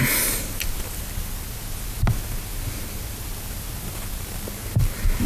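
A short sniff at the very start, then a few isolated sharp clicks, the loudest about two seconds in, over faint room tone.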